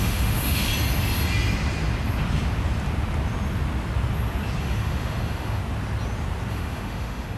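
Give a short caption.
A freight train rumbling along the rails.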